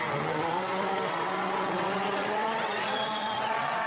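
Several stock car engines racing together on a dirt track, each engine note rising and falling as the drivers rev through the bends.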